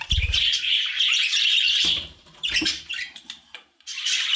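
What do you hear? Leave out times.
A flock of budgerigars chattering and squawking in bursts of scratchy calls, with a few dull thumps among them.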